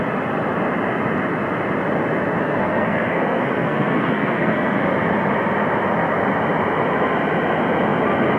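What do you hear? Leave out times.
Jet engines of a taxiing airliner running at low thrust.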